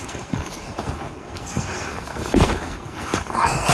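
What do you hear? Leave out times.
Hikers' footsteps crossing a log footbridge: scattered, uneven thuds and knocks of shoes on the wood.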